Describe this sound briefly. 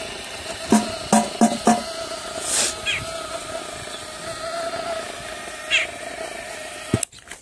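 The small electric motor of a homemade RC toy tractor whines steadily under load as it strains to pull a fully loaded trolley through sand. Scattered clicks run throughout.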